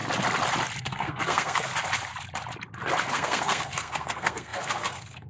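Plastic toy tanker truck swished by hand through muddy water, splashing and sloshing in three spells with short breaks between.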